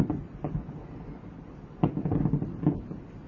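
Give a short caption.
Distant aerial fireworks display: many deep booms in quick, irregular succession.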